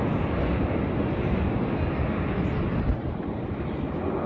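Jet aircraft engine noise overhead, a steady, dense rumble that eases slightly about three seconds in.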